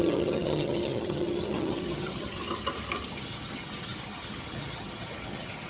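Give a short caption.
Kitchen tap running into a rice cooker's inner pot in a stainless steel sink to rinse rice.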